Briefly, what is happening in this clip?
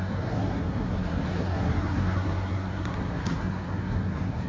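Steady street background noise with a constant low hum.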